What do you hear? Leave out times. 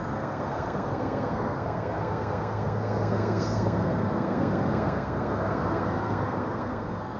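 Boeing 737-800's CFM56-7B turbofan engines on landing approach.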